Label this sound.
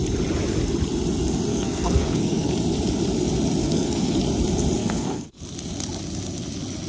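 frying pan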